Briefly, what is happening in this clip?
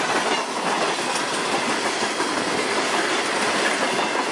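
Leslie RS3L air horn on an EMD SD40-2 diesel locomotive sounding at a grade crossing.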